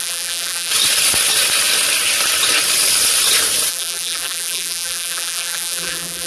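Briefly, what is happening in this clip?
Sliced cucumber, shallots and garlic sizzling in hot oil in a frying pan, stirred with a spatula that ticks against the pan.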